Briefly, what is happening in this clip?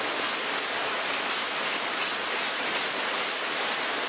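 Outburst flood water rushing through the breach in an overtopped sand dam and pouring down a flume: a steady, dense splashing rush.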